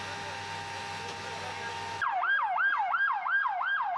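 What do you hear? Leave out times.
A steady drone with several held tones.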